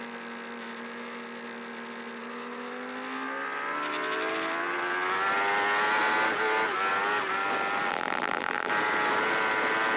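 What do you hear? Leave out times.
Sports motorcycle engine heard onboard at high revs.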